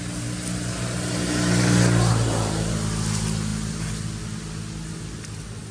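A motor vehicle's engine passing by, growing louder to a peak about one and a half seconds in, then dropping in pitch and fading away.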